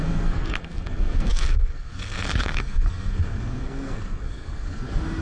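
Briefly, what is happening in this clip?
Personal watercraft (jet ski) engine revving up and down over and over as it rides and jumps waves, with rushing water and spray, and several sharp thumps as the hull slams back onto the water.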